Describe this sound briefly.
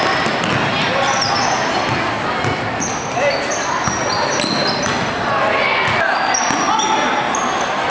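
Crowd of spectators chattering in a large gymnasium during a basketball game, with a basketball bouncing on the hardwood floor and many short, high-pitched sneaker squeaks from the players.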